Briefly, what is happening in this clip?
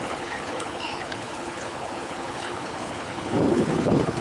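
A boat engine hums steadily under rushing water and wind on the microphone.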